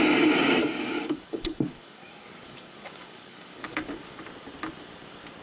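Bush TR82 transistor radio giving out a steady hiss from its speaker that dies away about half a second in as the set is switched off. Then come two sharp clicks from its controls and a few faint ticks.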